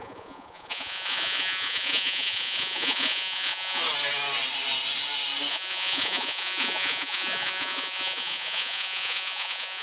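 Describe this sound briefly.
A cordless drill runs briefly in sheet steel.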